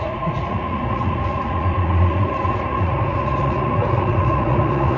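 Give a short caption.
Inside the motor car of an E233 series electric commuter train: the inverter and traction motors whine, several tones rising slowly in pitch and the sound getting steadily louder as the train accelerates, over the steady rumble of the wheels on the rails.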